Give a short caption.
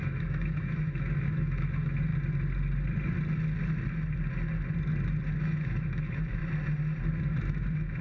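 Dirt-track race car engine running steadily, heard from inside the cockpit, a loud even drone with little change in pitch.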